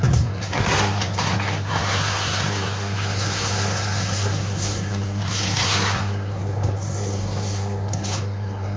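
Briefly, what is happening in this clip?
Dry rice grains pouring from a plastic bag and being scooped with a small plastic cup into a glass bowl, heard as several short rustling rushes of grain.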